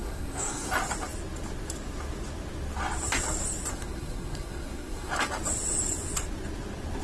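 Hand soldering on a kit circuit board: faint small clicks and taps of the iron and solder against the pins, with short soft hisses about every two to three seconds as joints are made.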